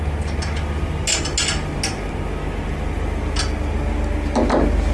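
A wrench working the clamp bolts of a manual wheelchair's wheel lock: a few sharp metallic clicks as the bolts are tightened, with a duller knock near the end.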